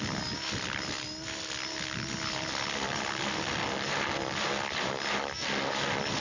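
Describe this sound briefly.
Radio-controlled helicopter in aerobatic flight: rotor blades and motor whining, the pitch and loudness sweeping up and down as it flips and swoops, over a steady high whine.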